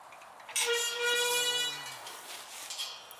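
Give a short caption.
Galvanised steel kissing gate being opened and swung: two sharp latch clicks.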